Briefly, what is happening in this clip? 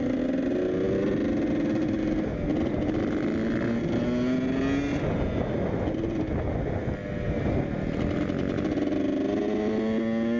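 Yamaha YZ85's two-stroke single-cylinder engine under way. Its revs climb in pitch and drop back several times as the bike is ridden along.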